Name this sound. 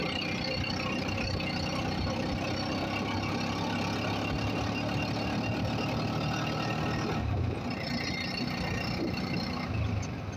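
motorcycle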